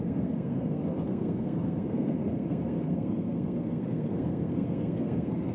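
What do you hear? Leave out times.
Steady low drone inside the cabin of an Airbus A320-232 climbing after takeoff: its IAE V2500 engines at climb power and the air rushing past the fuselage.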